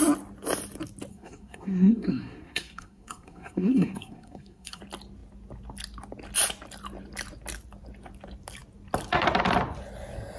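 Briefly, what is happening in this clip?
Close-up eating sounds of a meal of goat ribs, rice and raw cucumber and radish salad eaten by hand: irregular chewing and crunching, with a few louder crunchy bouts.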